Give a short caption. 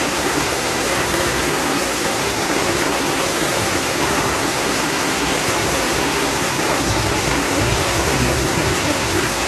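Heavy rain pouring steadily, a continuous even hiss of downpour.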